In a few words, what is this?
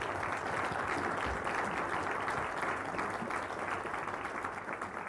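audience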